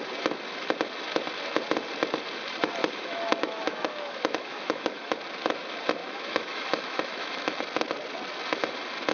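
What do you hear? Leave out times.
Aerial fireworks going off: a dense, continuous crackle of many small pops.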